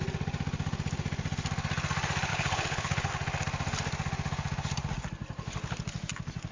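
Small single-cylinder boat engine running with a rapid, even pulse. It becomes quieter and thinner about two-thirds of the way through.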